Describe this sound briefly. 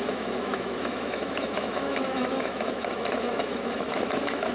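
A mass of Strandja honeybees buzzing steadily over an open hive.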